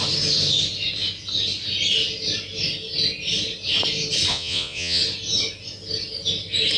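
Budgerigar chicks giving raspy begging chirps in quick, uneven runs while being syringe-fed hand-rearing formula.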